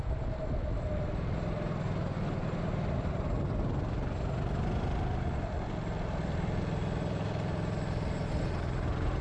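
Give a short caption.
Kart engine running hard through a lap.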